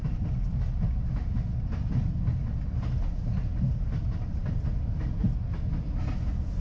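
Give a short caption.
R62A subway train running between stations, heard from inside the front car: a steady rumble of steel wheels on the rails with a running clickety-clack over the rail joints.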